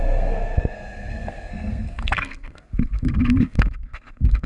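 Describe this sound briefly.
Underwater sound through a waterproof camera housing: muffled water noise with a steady hum and occasional dull knocks.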